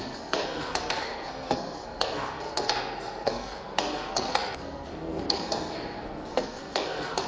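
Table tennis rally of continuous forehand drives close to the table: the celluloid ball clicks off a racket faced with tacky (sticky) rubber and bounces on the table, making a quick, slightly irregular run of sharp clicks, two or three a second.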